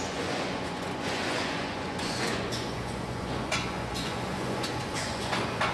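Steady factory machinery noise, with sharp metal clanks about three and a half and five and a half seconds in as metal trays of snack bars are slid onto a steel rack.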